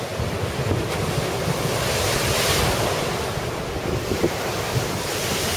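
Rough storm surf breaking and washing in, a continuous rush that swells louder about one and a half to two and a half seconds in, with strong wind buffeting the microphone.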